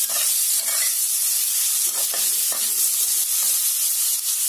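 Shredded vegetables sizzling in hot oil in a kadhai while a steel spoon stirs them. The spoon scrapes against the pan several times over a steady sizzle.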